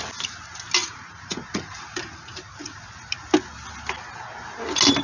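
Light metallic clicks and clinks, scattered and irregular, as a bolt is set by hand into the upper intake manifold of a V6 engine that is not running. There is a slightly louder cluster of clinks near the end.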